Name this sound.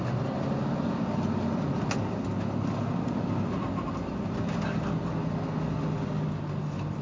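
bus engine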